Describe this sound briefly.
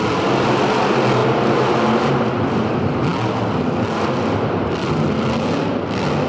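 Two monster trucks' engines running hard at high revs as the trucks race side by side, a loud, steady, dense engine noise.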